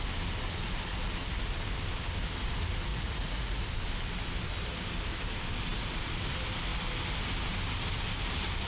recorded on a field road, in front of a few big willows, on a windy day. (roland r-07)